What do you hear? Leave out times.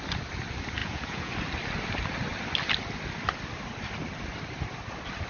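Stormy sea surf breaking and washing over a pebble beach, with wind buffeting the microphone as a low rumble. Scattered short, sharp clicks of stones knock together in the wash.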